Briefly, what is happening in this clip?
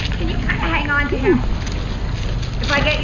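Indistinct voices talking at a distance, with a horse's hoofbeats on arena sand and a steady low hum underneath.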